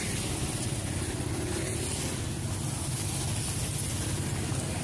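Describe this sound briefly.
Motorbike street traffic: the engines of small motorbikes and scooters running and passing close by, as a steady low rumble with a hiss of road noise.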